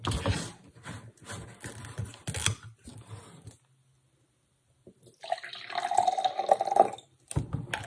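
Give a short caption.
A large plastic juice jug being handled on a table.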